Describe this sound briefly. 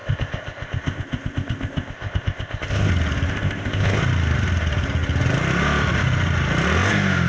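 Motorcycle single-cylinder engine running through its stock exhaust silencer: an even idle, with the throttle blipped and revved several times.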